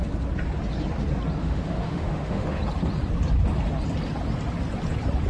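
Water of a small stream running steadily, with a low rumble underneath and a brief thump about three and a half seconds in.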